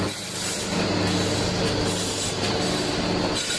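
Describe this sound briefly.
Cassia-bark processing machinery running in a factory: a steady mechanical hum with a thin high whine, under continual clattering and knocks.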